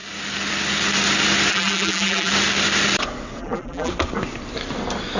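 A steady hiss with a low hum under it fades in and cuts off suddenly about three seconds in. Then come a few faint clicks and knocks as the camera is handled.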